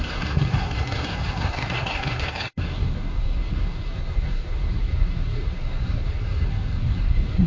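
A box truck's engine idling with a steady low hum. Then, after a cut, the drone of a car driving inside its cabin, with two short high beeps about a second before the end.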